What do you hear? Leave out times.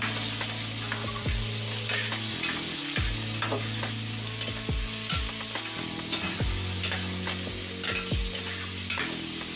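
A spatula stirring noodles frying in a pan: sizzling.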